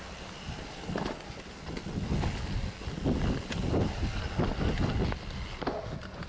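Wind buffeting the microphone as a mountain bike rolls quickly down a rough dirt singletrack, with irregular low thuds and rattles as the bike hits bumps.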